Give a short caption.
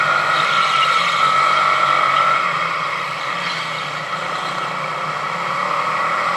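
Sodi RX250 rental go-kart engine, 22 hp, running hard under race throttle, heard from a camera mounted on the kart. Its pitch rises and falls as the driver accelerates out of corners and lifts for them.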